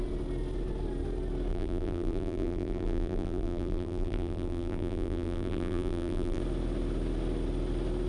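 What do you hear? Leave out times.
Interior of a 2009 Orion VII NG transit bus on the move: a dense rumble of road and drivetrain noise with a steady high whine.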